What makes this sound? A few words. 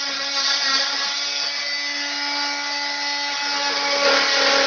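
power tool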